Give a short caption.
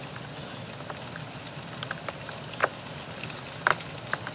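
Steady rain from a severe thunderstorm, with scattered sharp ticks of drops striking a nearby surface.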